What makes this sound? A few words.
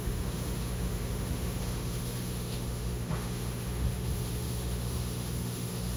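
running water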